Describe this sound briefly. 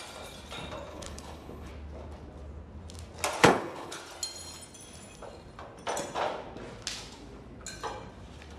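Fluorescent light tubes being smashed on a concrete floor.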